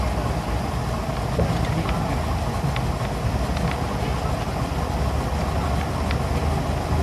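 Isuzu Erga city bus's inline-six diesel engine running steadily as the bus rolls slowly, heard from inside the cabin, with a few small rattles.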